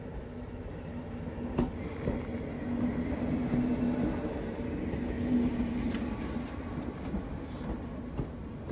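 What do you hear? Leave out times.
British Rail Class 43 HST diesel power car running past with its coaches: a steady engine hum with wheel clicks on the rails.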